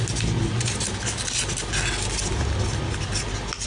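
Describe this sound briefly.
A sheet of paper being folded and creased by hand: faint, irregular, crisp crackles and rustles.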